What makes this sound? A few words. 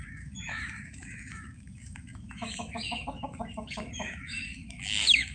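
birds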